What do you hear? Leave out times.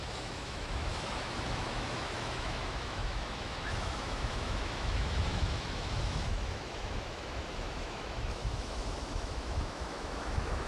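Ocean surf breaking and washing up the beach, a steady rush of noise.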